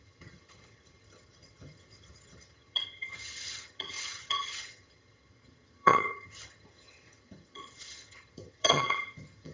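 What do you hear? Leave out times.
Metal wire whisk and spoon clinking against a glass mixing bowl while flour is stirred into a soft batter.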